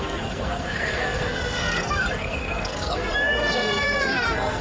Istanbul, Beyoglu - Nightlife - Streetwalk at night
Hasnun Galip Sokak, Beyoğlu/Istanbul Province, Turkey, 8 August, 22:30